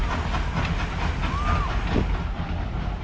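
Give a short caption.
Detroit & Lima Northern No. 7, an 1897 Baldwin 4-4-0 steam locomotive, running with its train: a steady hiss of steam over a low rumble, with the rattle of the cars on the track.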